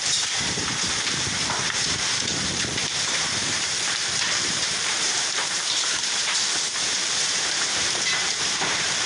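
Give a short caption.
Hailstorm: hail and heavy rain pelting down in a steady, dense hiss.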